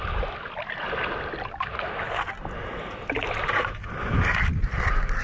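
Shallow river water sloshing and swirling in uneven surges as a wooden handle stirs and scrapes the muddy clay bottom, washing silt and debris toward a mesh sifting screen.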